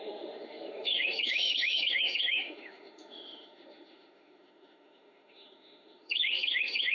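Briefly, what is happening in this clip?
Carolina wren singing.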